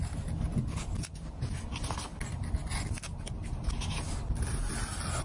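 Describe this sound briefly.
Close-miked paper scraping and rustling: a craft knife blade scraping under paper stickers to lift them off their sheets, and stickers being peeled and pressed onto a journal page, in many short scratchy strokes over a steady low rumble.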